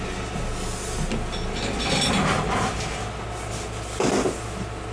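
Things being handled and set down on a desk: soft rustling, then sharp knocks about three and a half seconds in and again near the end, over a steady low hum.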